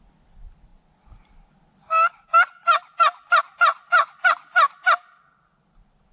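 Wooden turkey box call worked by hand: a series of about ten hen yelps, about three a second, starting about two seconds in, the last note trailing into a short held squeak.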